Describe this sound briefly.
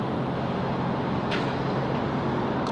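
Gas station fuel pump dispensing into a car: a steady rushing hum.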